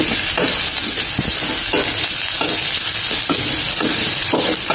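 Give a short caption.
Chopped onion, garlic and scallions sizzling in butter and oil in a metal pot. A wooden spatula scrapes and knocks irregularly against the pot as the mix is stirred.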